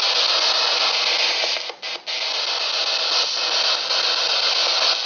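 S Box ghost scanner (spirit box) sweeping the FM band, giving a steady hiss of radio static that cuts out briefly twice about two seconds in.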